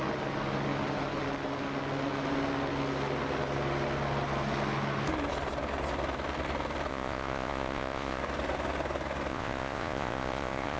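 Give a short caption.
Light helicopter flying past with the steady beat of its rotor and the whine of its engine.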